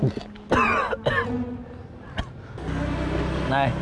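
A person coughing briefly about a second in, a loud burst followed by a shorter second one.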